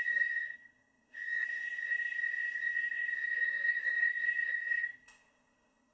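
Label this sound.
whistling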